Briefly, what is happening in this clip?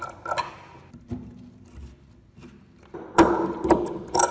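A small hand pick scraping and chipping thick rust crust off antique scissors, in runs of rapid scratching, cracking strokes.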